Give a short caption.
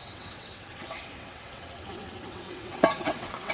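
Insects singing high and thin.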